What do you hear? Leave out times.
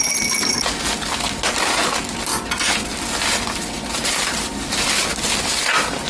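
A few short beeps from an air fryer's touch panel being set, over a low steady hum.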